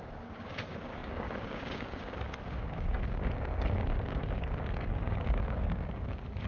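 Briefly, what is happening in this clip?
A vehicle driving on a paved road.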